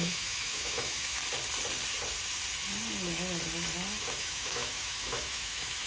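Pieces of pork sizzling steadily as they are stir-fried in a metal pan on a gas stove. There are a few light clicks of chopsticks against the pan as they are turned.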